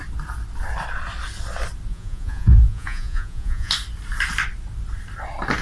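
Rustling and scraping of a cardboard phone box and its packaging being handled, with a dull thump about two and a half seconds in.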